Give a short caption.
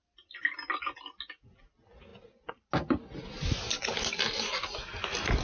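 Ramen being eaten with chopsticks: clicks on the bowl and eating noises.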